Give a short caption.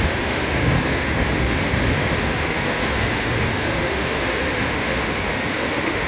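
Heavy rain pouring down in a steady, even hiss.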